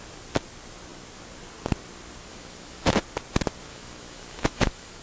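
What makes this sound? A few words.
radio static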